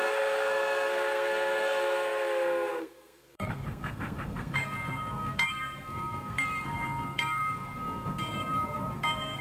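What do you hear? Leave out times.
Steam locomotive whistle blowing long blasts of several notes at once, each sagging in pitch as it cuts off, with the rumble of a running steam train in between.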